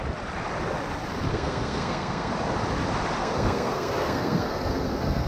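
Ocean surf breaking and washing up the beach, swelling about half a second in, with wind buffeting the microphone.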